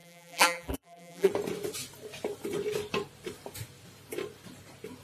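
Chopped star fruit pieces pushed off a plate and dropping into a glass blender jar: a string of soft, irregular taps and knocks.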